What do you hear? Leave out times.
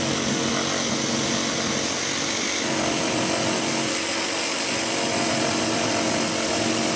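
Hitachi Koki CJ 90VST jigsaw running steadily as it saws through an MDF panel along a marked line.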